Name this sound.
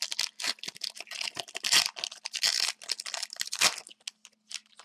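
foil wrapper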